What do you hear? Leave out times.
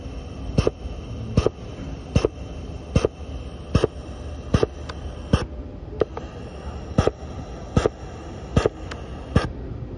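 Hand-held plastic extrusion welder running as it lays a weld bead along the joint of a 3D-printed plastic part.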